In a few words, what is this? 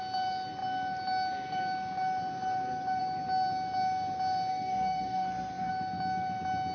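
crossing bell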